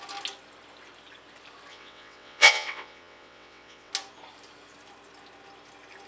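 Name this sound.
pouring water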